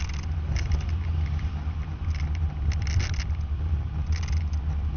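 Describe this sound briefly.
Cabin noise inside a Hyundai Getz hatchback on the move: a steady, deep engine and road rumble, with short rattles now and then.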